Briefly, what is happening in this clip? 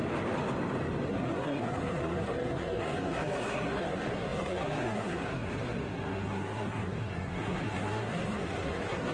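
Canadian Pacific double-stack intermodal well cars rolling past close by: a loud, steady rumble of steel wheels on rail, with occasional clicks from the wheels.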